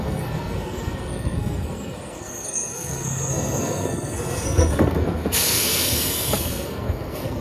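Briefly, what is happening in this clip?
Western Star garbage truck with a Pak Mor rear-loader body working, its diesel engine running throughout.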